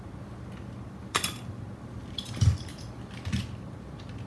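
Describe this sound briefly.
Light clicks and dull knocks of a plastic circuit-board holder being handled and the drone board being turned in it.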